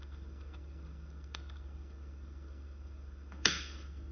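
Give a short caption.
Scattered sharp plastic clicks and taps from handling a small plastic makeup container, its ball-shaped lid and a plastic spatula.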